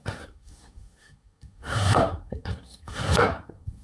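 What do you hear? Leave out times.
Kitchen knife cutting through raw carrot onto a wooden cutting board.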